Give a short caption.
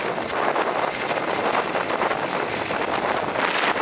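International B-275 tractor's four-cylinder diesel engine running steadily under load as it pulls a plough through the soil, with a fast crackling clatter.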